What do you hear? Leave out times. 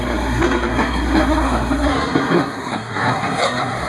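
Heavy truck's engine running steadily under load as it slowly moves a wooden building on dollies.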